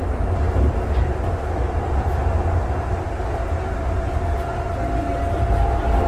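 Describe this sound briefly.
Calgary CTrain light rail car running along the track at speed, a steady low rumble heard from inside the car.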